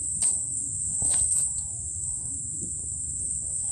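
Insects trilling in one steady, unbroken high-pitched tone, like crickets, over a faint low rumble, with a few faint clicks in the first second and a half.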